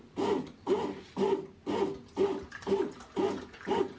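Kent atta maker kneading flour and water into dough: the paddle churns the wet dough in the pan with a rhythmic pulse about twice a second.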